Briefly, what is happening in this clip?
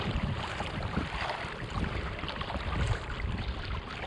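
Kayak paddles dipping and splashing in calm sea water, with wind rumbling on the microphone.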